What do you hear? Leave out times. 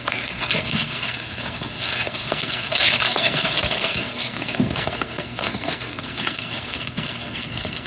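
Paper rustling faintly as a square sheet is folded by hand and one flap is tucked into another.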